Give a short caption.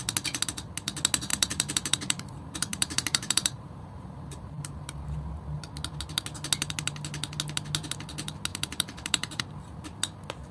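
Metal palette knife spreading and folding thick acrylic paint.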